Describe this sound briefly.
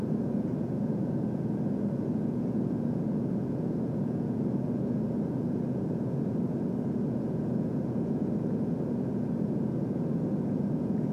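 Steady drone of a single-engine light aircraft's piston engine and propeller in flight, heard from inside the cockpit, holding an unchanging note.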